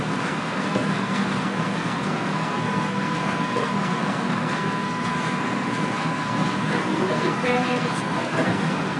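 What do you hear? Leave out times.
Steady hum of commercial kitchen equipment around a row of waffle irons.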